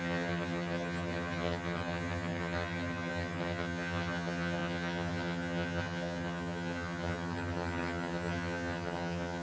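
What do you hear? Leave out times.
Small narrow-gauge diesel locomotive of a sugar-cane railway running steadily.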